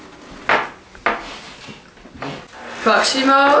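Two short scraping knocks, about half a second apart, from hands working dough on a metal baking sheet that shifts on a wooden table, then a young woman starts speaking near the end.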